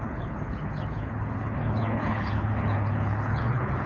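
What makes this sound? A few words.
ambient noise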